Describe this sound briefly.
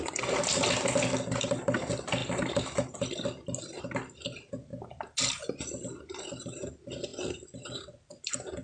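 Soft blue-tinted ice being bitten and chewed, with many small crackles and clicks and meltwater dripping.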